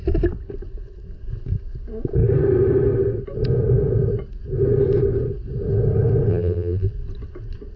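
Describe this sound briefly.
Underwater sound picked up by a submerged camera.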